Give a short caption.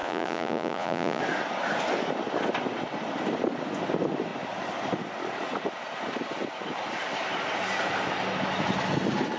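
Road trains driving past.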